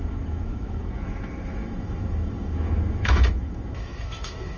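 A mini fridge door shut with a single sharp knock about two and a half seconds in, over a steady low rumble.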